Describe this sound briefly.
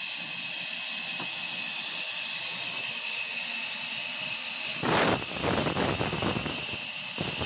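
Sawmill band saw running with a steady high whine, its blade cutting into a log several times.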